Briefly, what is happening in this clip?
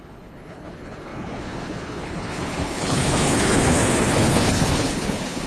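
Airplane flying past.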